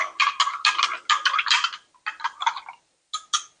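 A utensil stirring a sour-cream gravy mixture in a container, rapid light clicks against its side that thin out after about two seconds, ending in two last taps.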